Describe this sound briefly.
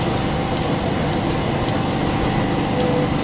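Steady mechanical hum of barn machinery, a low drone with several steady tones.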